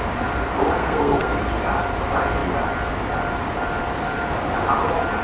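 Train station ambience: a distant public-address announcement in Japanese over a low rumble, with a steady high tone.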